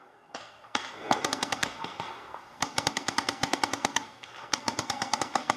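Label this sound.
paintball marker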